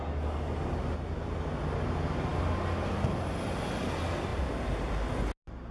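Steady low rumble and hiss of outdoor background noise at a football pitch, with one short knock about three seconds in.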